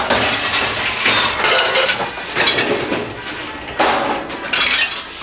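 Ceramic dinner plates clattering and clinking as they are gathered and stacked, with a string of sharp knocks; the loudest comes about three and a half seconds in.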